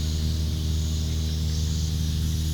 Union Star Rd, West Fork, AR, USA - Late Afternoon under a bridge
Lazy, late afternoon recording from under a bridge as day turns into evening in West Fork, Arkansas. It's about 88 degrees F. There's a small stream running through the large, open-ended concrete box of the bridge. Birds, insects, surprising frogs in the middle, evening cicada chorus starting to come on at the end of the recording. Occasional cars driving overhead and distant propeller planes.